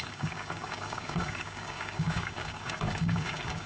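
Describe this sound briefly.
Wooden spatula stirring chunks of cauliflower, carrot and chicken in a frying pan of simmering stock, scraping and knocking against the pan.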